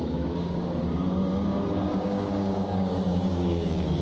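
Several 500 cc single-cylinder speedway motorcycles racing, their engine notes rising and falling in pitch.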